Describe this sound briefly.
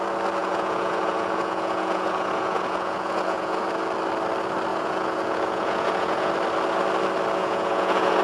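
Two-stroke microlight engine running steadily in flight, its drone mixed with a rush of air noise.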